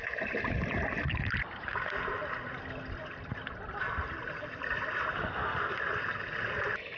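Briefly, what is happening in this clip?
Muffled underwater sound of a swimming pool heard from a submerged camera.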